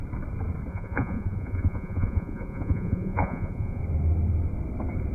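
Slowed-down, pitch-lowered outdoor crowd sound: a low, muffled rumble of voices, broken by three sharp clicks a couple of seconds apart.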